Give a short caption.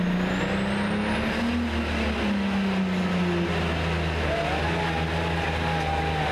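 Super Farm pulling tractor's turbocharged diesel engine running hard, heard from on board.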